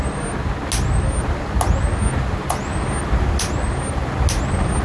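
Solar-powered electric fence energizer (jhatka machine) pulsing: a sharp click a little faster than once a second, each followed by a short high whine that rises in pitch. The clicks are the machine firing its shocks while running off a 12 V solar panel. A low steady rumble sits underneath.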